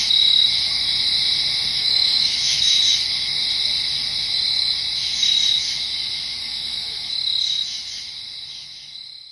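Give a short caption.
Night chorus of crickets chirping in a dense, steady, high-pitched drone.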